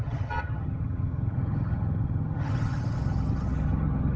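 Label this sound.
motorcycle engine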